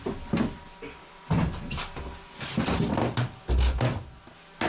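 Irregular knocks and thumps of hatch lids and equipment being handled in the enclosed cabin of a fiberglass lifeboat, about eight in a few seconds, sounding hollow in the small space.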